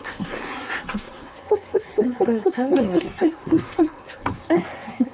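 Terrier whining and yipping in a quick run of about a dozen short, high, wavering calls, about four a second, then a few more near the end, with light knocks among them.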